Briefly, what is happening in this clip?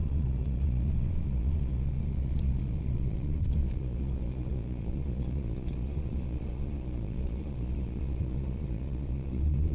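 Airliner cabin noise during takeoff: a steady low rumble of engines and wheels on the runway.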